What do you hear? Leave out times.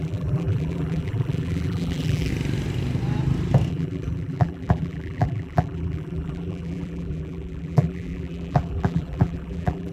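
Cleaver chopping crispy-skinned roast pork on a thick round wooden chopping block.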